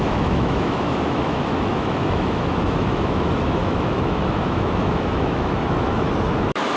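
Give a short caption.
Ocean surf breaking, a steady rushing wash of water noise.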